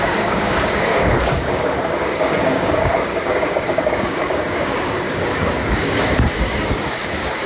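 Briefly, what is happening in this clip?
A train running with wheels clacking over the rail joints.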